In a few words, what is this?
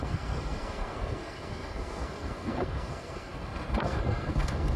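ocean waves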